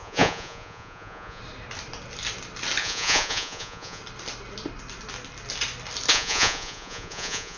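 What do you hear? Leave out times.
Cardboard hobby box and foil trading-card packs being handled and opened by hand: irregular bursts of crinkling and crackling wrapper noise with short rustles of cardboard.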